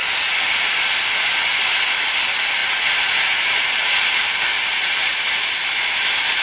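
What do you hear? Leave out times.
Lotus LTP5500D plasma cutter cutting through 3/4-inch steel plate: a loud, steady hiss of the arc and air jet.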